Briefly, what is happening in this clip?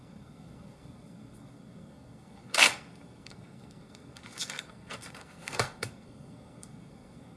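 Kitchen handling sounds on a counter.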